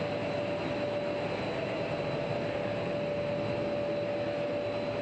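Dry pet food processing line machinery running steadily: an even rushing machine noise with a constant mid-pitched whine.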